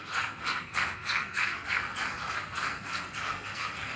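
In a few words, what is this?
model steam locomotive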